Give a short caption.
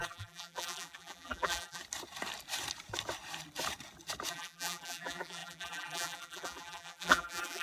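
A paper shop towel crinkling and rustling, with light metal clicks, as the small dump-valve holder is gripped and twisted loose by hand inside the housing of an Eaton Model 7 hydrostatic transmission. One sharper click comes late on.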